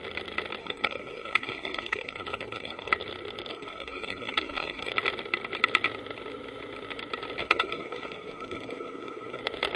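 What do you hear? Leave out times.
Small powerboat's engine running steadily at low speed.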